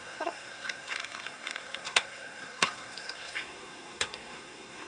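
Hands handling the plastic and metal parts of a disassembled LED TV: a string of short clicks, taps and light rattles, with the sharpest click about two seconds in.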